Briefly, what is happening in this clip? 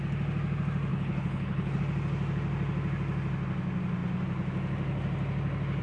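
Truck engine and tyre noise heard from inside the cab while driving along a paved road.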